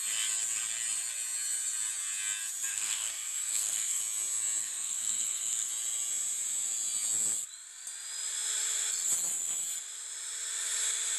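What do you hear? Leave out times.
Hand-held electric angle grinder cutting into the steel of an old leaf spring, a steady high whine and grinding hiss whose pitch wavers as the disc bites.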